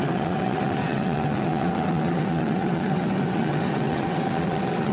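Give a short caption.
Two diesel switcher locomotives pulling an ore pellet train run close past with their engines running steadily and a thin steady whine, and the steel hopper cars behind them roll by on the rails.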